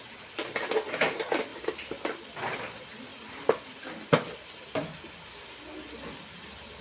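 Kitchen handling sounds: short scrapes and rustles of utensils and containers, then two sharp knocks about half a second apart near the middle.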